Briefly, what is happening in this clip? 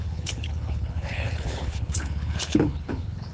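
Mukbang eating sounds: chewing and irregular small clicks and smacks, over a steady low rumble.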